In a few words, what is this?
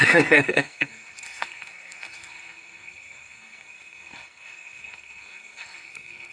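insects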